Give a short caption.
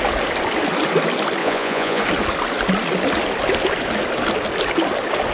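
Shallow, rocky stream rushing steadily over stones.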